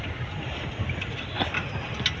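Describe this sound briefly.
Scattered light clicks and knocks of parts and tools being handled while a catalytic converter and its gasket are fitted in a car's engine bay, over a steady low hum.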